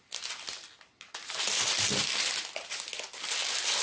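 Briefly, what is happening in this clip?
Thin plastic bags of diamond painting drills crinkling as they are handled.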